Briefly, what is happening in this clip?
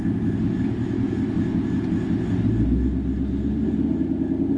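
2018 Ford Mustang GT's 5.0-litre V8 through a straight-piped exhaust, mufflers deleted with an X-pipe, running at low revs as the car rolls slowly past.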